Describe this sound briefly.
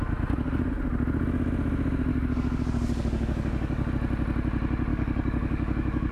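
Triumph Scrambler 900's 900cc parallel-twin engine through a Vance & Hines exhaust, heard from the moving bike; its note rises and falls with the throttle.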